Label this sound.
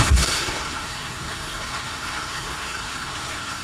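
stone splash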